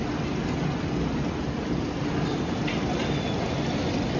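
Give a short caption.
A shovel scraping across a concrete floor in about five short strokes.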